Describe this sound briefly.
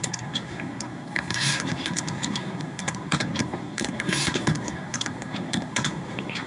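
Typing on a computer keyboard: quick, irregular key clicks with short pauses between runs of keystrokes.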